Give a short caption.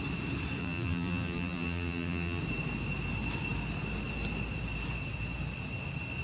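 Steady, high-pitched insect chorus droning without a break over a low rumble.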